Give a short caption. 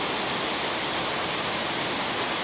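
Ohko no Taki, a tall waterfall, rushing down a rock face: a steady, loud wash of falling-water noise.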